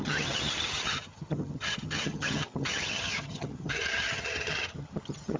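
Radio-controlled rock crawler's small electric motor and gears whining in short stop-start bursts as it is driven over rocks, over a steady hiss of outdoor noise.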